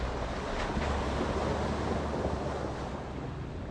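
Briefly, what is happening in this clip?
Wind buffeting the microphone: a steady rushing noise.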